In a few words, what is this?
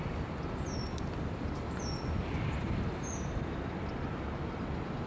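outdoor ambience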